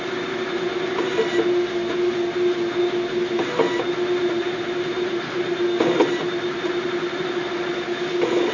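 Kysan 1124090 NEMA 17 bipolar stepper motor spinning steadily under an Arduino Motor Shield R3, giving a constant pitched whine at its step rate. A short knock comes about every two and a half seconds.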